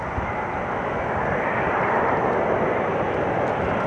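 Jet engines of a Boeing 787 airliner on final approach with gear down: a steady rushing noise that grows louder as the plane closes in.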